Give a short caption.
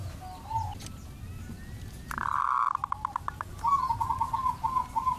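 Zebra dove (perkutut) singing.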